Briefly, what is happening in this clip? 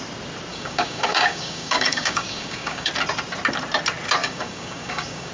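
Irregular metallic clicks and clinks of a hand wrench tightening the starter motor's mounting bolts on a Briggs & Stratton single-cylinder engine. They come in short bunches.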